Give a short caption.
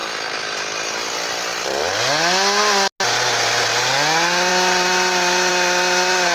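Chainsaw on an Alaskan chainsaw mill ripping a 1-inch slab lengthwise from a bitternut hickory log, running under full load.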